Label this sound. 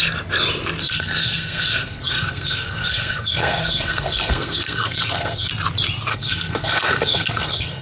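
chirping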